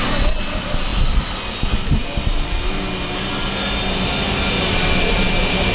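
Handheld corded electric rotary tool running steadily as it is worked against a wooden carving to detail it.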